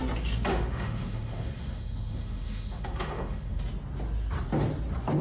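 Old wooden door being rattled and pushed open, with a few separate knocks and a louder thump near the end.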